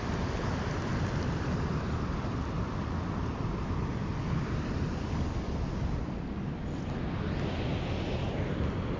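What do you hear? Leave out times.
Fast, churning river water rushing steadily, with wind rumbling on the microphone.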